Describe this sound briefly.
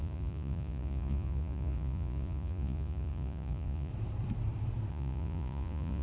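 Cabin noise of a Tesla Model S P100D at speed on a wet track: a steady low rumble of tyres and road with water spray and wind, and a faint whine that rises and falls with speed.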